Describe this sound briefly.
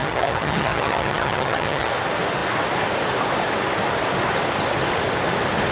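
Rural outdoor ambience.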